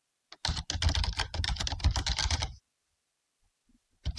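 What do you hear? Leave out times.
Typing on a computer keyboard: several flurries of quick keystrokes with pauses between them.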